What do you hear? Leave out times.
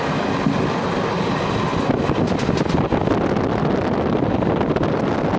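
Steady running noise of a passenger train at moderate speed, heard from a coach doorway: wheels rolling over the rails.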